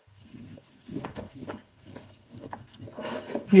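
A knife cutting through a sponge cake: faint, irregular scraping strokes of the blade through the crumb.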